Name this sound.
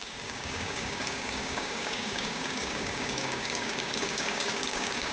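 applause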